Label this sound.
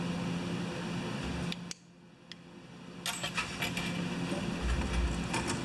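machine hum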